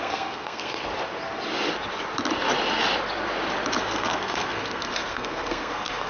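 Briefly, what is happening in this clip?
A small pointed tool scratching and picking at an ostrich eggshell to bore a hole, giving irregular sharp clicks and ticks over a gritty scraping.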